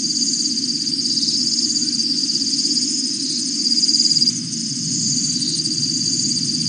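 Steady night chorus of frogs and insects: several overlapping high, rapidly pulsing trills over a lower continuous din.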